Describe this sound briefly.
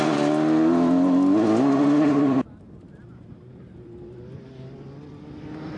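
Citroën DS3 rally car driven hard on a loose gravel stage, its engine revving up and dropping back through gear changes over several passes.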